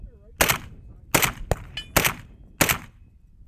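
Shots from an AK-pattern rifle fired close by at a steady, unhurried pace: five loud cracks about three-quarters of a second apart, with a lighter crack between the second and third.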